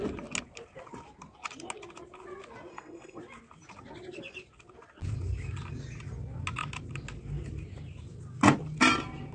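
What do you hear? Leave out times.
Small metallic clicks, clinks and knocks from the metal parts and hex key of a chainsaw attachment being fitted onto an angle grinder.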